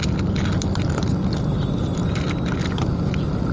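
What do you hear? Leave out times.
Cats chewing and crunching dry kibble, with many short irregular crunches over a steady low drone.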